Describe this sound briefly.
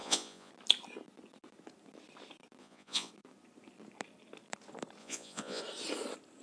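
A person chewing and biting chicken curry wrapped in roti, eaten by hand: irregular mouth clicks and crunches.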